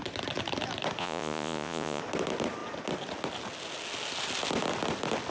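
Fireworks display going off: rapid sharp cracks and pops in dense clusters, thickest about a second in and again near the end, with a few single reports between.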